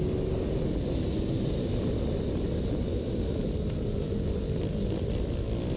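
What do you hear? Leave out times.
Onboard sound of a CG-class racing motorcycle's single-cylinder engine held at high revs.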